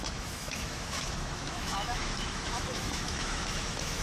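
Steady low outdoor rumble of traffic and wind, broken by several sharp clicks, with faint snatches of voices.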